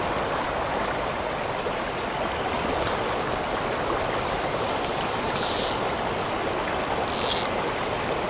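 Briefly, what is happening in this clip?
Small mountain stream flowing, a steady even rush of water.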